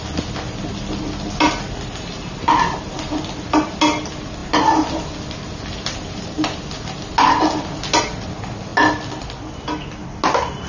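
Metal slotted spoon scraping through fried potatoes in a non-stick kadhai and knocking against the pan and a glass bowl, about once a second and unevenly, while the hot potatoes sizzle faintly.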